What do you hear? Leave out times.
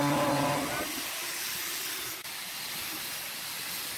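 Handheld electric router running, its motor whine wavering in pitch as it cuts grooves in wood.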